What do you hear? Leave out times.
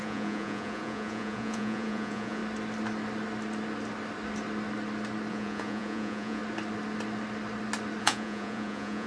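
A steady mechanical hum from a running motor.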